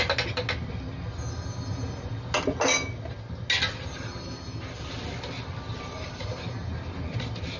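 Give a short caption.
Metal spoon and spatula clinking and scraping against a steel wok while sauce is added and the vegetables in their liquid are stirred.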